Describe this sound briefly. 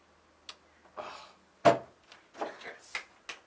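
Domino tiles clacking on a wooden table.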